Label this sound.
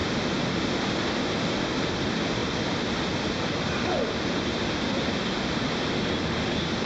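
stream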